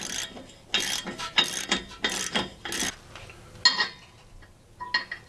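Hand socket ratchet clicking in about five quick strokes as it turns a brass reducer fitting into the bus's air tank, followed by a few sharp metallic knocks.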